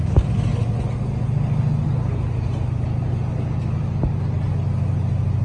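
Steady low hum of a diesel locomotive engine hauling a rake of Mark 3 coaches as the train leaves, with two sharp knocks from the train, one about half a second in and one just after four seconds.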